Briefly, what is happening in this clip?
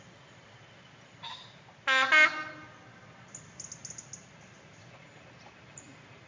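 Diesel-electric multiple unit sounding its horn as it approaches.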